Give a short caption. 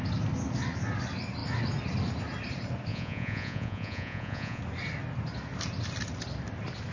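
Crows cawing again and again, with a steady high-pitched whine underneath.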